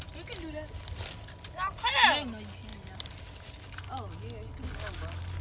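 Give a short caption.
Low, steady rumble of a car heard from inside the cabin, with short children's voice sounds over it.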